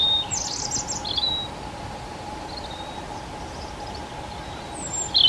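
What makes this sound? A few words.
robin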